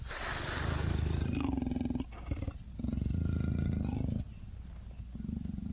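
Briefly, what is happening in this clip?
Leopard growling in several long, harsh, pulsing bouts.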